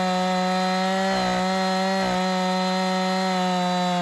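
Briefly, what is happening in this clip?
Husqvarna 460 Rancher two-stroke chainsaw running at high speed, cutting through a log with a steady engine note.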